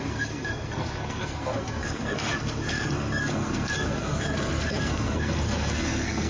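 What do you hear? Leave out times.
Steady low engine rumble of a moving vehicle.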